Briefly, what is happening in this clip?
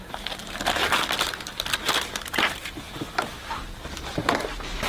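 Plastic packaging rustling and crinkling, with scattered sharp clicks and knocks from handling a plastic booster car seat.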